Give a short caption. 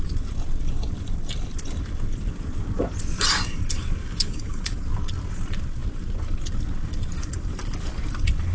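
A steady low rumble of wind buffeting the microphone.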